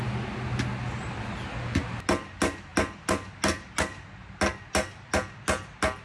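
Claw hammer tapping push pins into a Sunfish mast base on the aluminium mast: about a dozen sharp taps in two runs of six, roughly three a second, with a short pause between. A steady low hum runs before the tapping starts.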